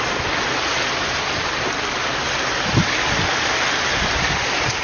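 Steady rushing noise of shallow seawater washing over a flooded road, mixed with wind, with one soft low thump about three seconds in.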